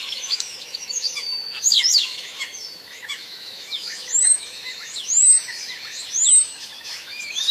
Soundscapes > Nature
Forest atmosphere 011(localization Poland)
birdsong, natural, soundscape, forest, rural, wild, atmosphere, outdoor, Poland, peaceful, nature, environmental, calm, birds, field-recording, ambience, ambient, background, European-forest